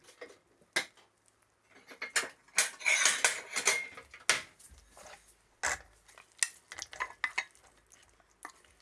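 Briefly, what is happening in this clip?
Wooden spatula stirring and scraping saucy fried pork around a frying pan, with knocks and clinks against the pan.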